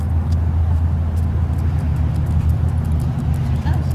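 A small dog's claws ticking irregularly on concrete as it walks, over a steady low rumble.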